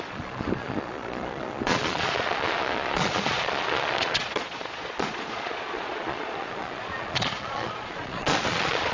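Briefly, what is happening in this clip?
Aerial firework shells bursting in the sky.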